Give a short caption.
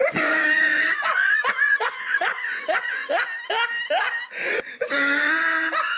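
A person laughing hard and loudly in a long run of quick bursts.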